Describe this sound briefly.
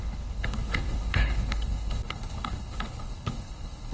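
A screwdriver backing out small screws from the metal bracket of a Minn Kota Maxxum trolling motor head.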